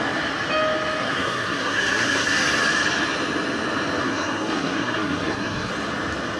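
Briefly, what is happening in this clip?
Steady outdoor din with a continuous low rumble and some held tones.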